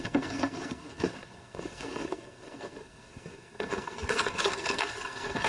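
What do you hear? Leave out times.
A cardboard costume box and the thin plastic Halloween mask inside it being handled and pulled apart: irregular crinkling, scraping and small clicks.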